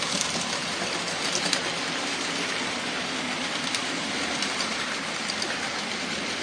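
OO gauge model train, a tank locomotive hauling coaches, running along the track. It makes a steady rumble of wheels and motor with faint scattered clicks.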